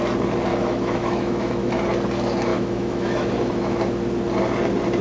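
Steady mechanical hum from a room appliance, with faint, soft intermittent scraping as a spatula is swirled through soap batter in a mold.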